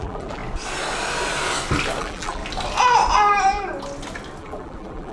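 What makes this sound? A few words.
bath water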